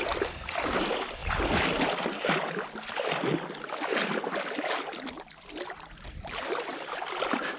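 Water splashing and sloshing close by as a swimmer moves through it, in irregular surges about twice a second.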